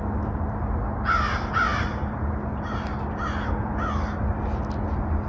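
A bird gives five harsh, cawing calls: two close together about a second in, then three evenly spaced about half a second apart.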